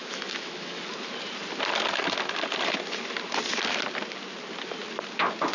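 A bag rustling and crinkling in two bursts as it is handled, the second about three and a half seconds in, with a few sharp clicks after. A steady hum of honey bees flying around the open hive runs underneath.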